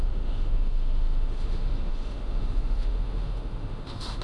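Steady low background rumble, with a brief rustling scrape about four seconds in.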